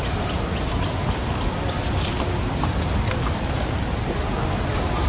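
Insects chirping outdoors in short, high-pitched bursts that come back every second or two, over a steady low rumble.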